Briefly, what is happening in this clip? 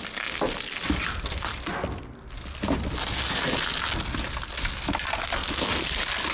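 Shattered laminated windshield glass crackling and crunching as the crazed sheet is pulled out of the truck's frame and bunched up, with loose bits of glass clinking.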